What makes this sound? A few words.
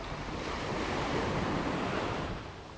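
ocean waves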